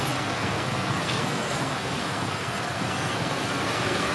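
Steady rushing background noise, even and unbroken, with no distinct calls or knocks standing out.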